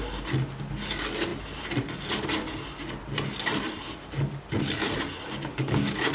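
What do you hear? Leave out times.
A homemade windup spring made from a steel tape-measure blade, being wound by hand: fingers turn its plastic bobbin in a long run of short, irregular strokes, each a brief rubbing and scraping of plastic, tape and wood.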